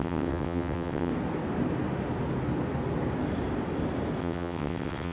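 Steady low background hum of the room.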